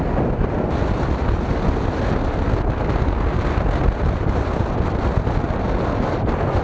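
Steady wind rush on the camera microphone of a moving motorcycle, mixed with road and engine noise, heaviest in the low end. There are no distinct knocks or pitched engine notes.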